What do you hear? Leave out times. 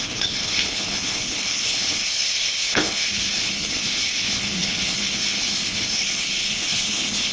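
Sliced bell peppers and onions tipped into hot oil and sauce in a non-stick frying pan.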